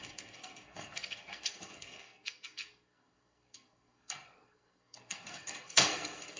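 Clicks and rattling of a budgie's cage being handled to take the bird out: a busy stretch of rattling for about three seconds, then scattered clicks, and one loud knock about five and a half seconds in.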